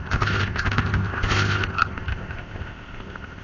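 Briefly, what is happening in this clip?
Rushing wind buffeting the microphone, with wheels rumbling and hissing over wet asphalt during a fast downhill run.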